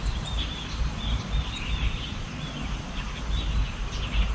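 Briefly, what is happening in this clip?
Small birds chirping faintly and repeatedly over a steady low rumble.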